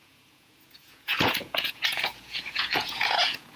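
Pages of a picture book being handled and turned. A run of paper rustles and crackles starts a little under one and a half seconds in.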